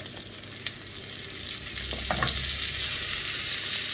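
Melted butter and olive oil sizzling in a nonstick pan as all-purpose flour is tipped in to make the roux for a white sauce. The sizzle grows louder from about one and a half seconds in, with one light click just before the first second.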